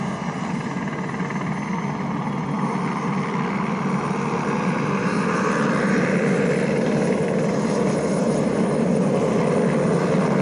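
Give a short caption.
Agricultural spray helicopter flying low over a rice field, its rotor and engine running steadily.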